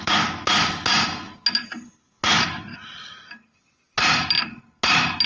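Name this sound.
hammer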